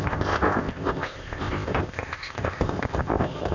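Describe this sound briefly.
Wind buffeting the camera microphone in the rain, with irregular thumps of footsteps on wet ground.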